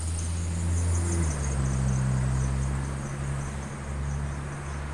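Insects trilling in rapid, high-pitched pulses over a low steady mechanical hum, which steps up in pitch about a second in.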